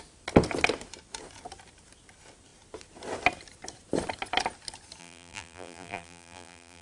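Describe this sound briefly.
Electrical wire being pushed and worked into a light fixture's wiring compartment by hand: irregular light clicks, taps and rustles of the wire and fixture housing, with a few sharper knocks.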